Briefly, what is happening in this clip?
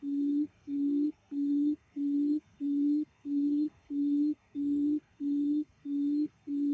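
A quail call lure plays through a small loudspeaker.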